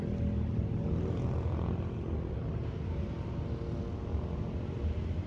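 A motor vehicle's engine running steadily, a continuous low drone with traffic hiss above it.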